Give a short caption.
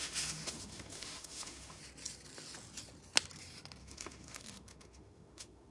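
A sheet of paper being folded and creased by hand on a tabletop: soft rubbing and crinkling, with scattered sharp crackles as the folds are pressed flat.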